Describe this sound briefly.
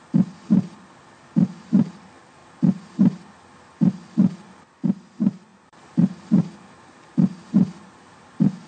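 Heartbeat sound.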